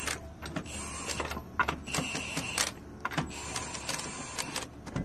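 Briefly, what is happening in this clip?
Cordless impact wrench hammering lug nuts tight onto a refitted wheel, in many short bursts of rapid rattling with brief pauses between nuts.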